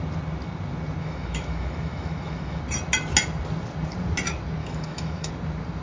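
Metal serving spoon clinking against a china plate and a glass salad bowl: a few light clinks, the loudest cluster about three seconds in, over a steady low hum.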